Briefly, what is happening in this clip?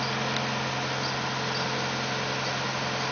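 Mobile crane's diesel engine running steadily while hoisting a steel tower.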